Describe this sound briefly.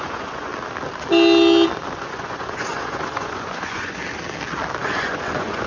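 Steady rain.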